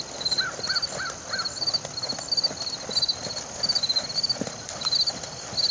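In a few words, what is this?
horse hooves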